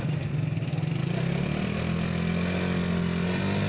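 Qingqi motorcycle rickshaw's engine running under load as it pulls through deep mud, its note shifting and then settling to a steadier pitch about halfway through.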